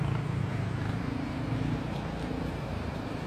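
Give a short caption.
Steady road traffic noise on a flooded street: vehicle engines running under a continuous hiss.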